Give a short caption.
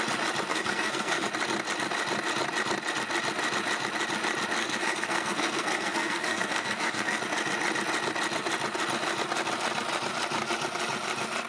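Small motor-driven sewing machine running steadily as it stitches through fabric: a fast whir with the rapid clatter of the needle.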